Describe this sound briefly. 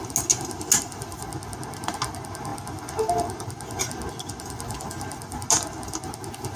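Scattered small clicks and taps of a screwdriver and small probe parts being handled while the stator of a solid-state CPMAS NMR probe is unscrewed and its ring and tubes are lifted off. About a dozen sharp clicks come at irregular intervals.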